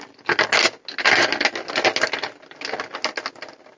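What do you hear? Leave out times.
In-shell walnuts rolling and clattering against a plastic colander as it is tilted.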